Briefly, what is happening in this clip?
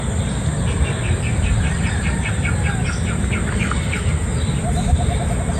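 Outdoor evening ambience of birds calling and chirping.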